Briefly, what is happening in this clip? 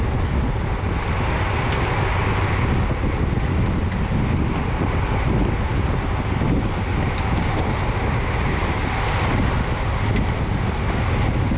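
Steady wind buffeting on a bicycle-mounted camera's microphone while riding at speed, a constant low rush with no breaks.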